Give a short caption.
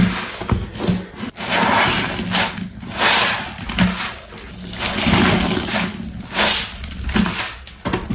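Bare hands squeezing and pressing sponges soaked in thick pine cleaning-paste lather.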